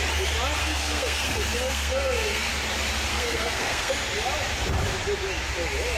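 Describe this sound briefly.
1/10-scale RC short course trucks racing, their motors whining up and down as they speed up and slow down.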